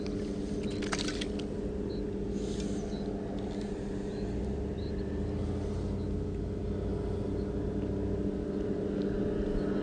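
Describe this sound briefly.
A baitcasting reel being cranked as a small largemouth bass is fought in to the bank.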